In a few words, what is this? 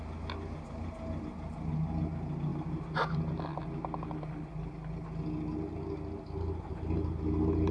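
car engine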